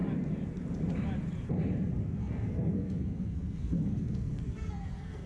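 Wind buffeting the camera's microphone outdoors: a low rumble that swells suddenly at the start, comes in gusts and eases near the end, with faint voices behind it.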